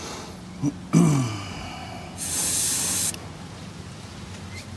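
Airbrush spraying paint in short hisses, the longest lasting about a second just before the middle. About a second in there is a short low sound that drops in pitch, and faint high chirps come near the end.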